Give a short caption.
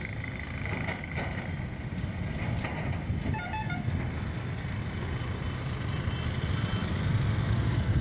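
Steady road traffic: engines and tyres of passing vehicles.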